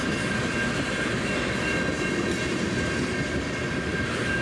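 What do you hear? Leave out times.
Freight train of tank cars rolling steadily past at close range, its wheels clattering over the rails in a continuous rumble. A thin steady high-pitched tone runs on top of the rumble.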